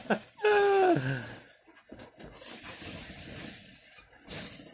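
A young child's voice: a quick run of short giggles, then a long vocal sound falling in pitch about a second in. After that, faint rustling of latex balloons being handled, with a brief louder rustle near the end.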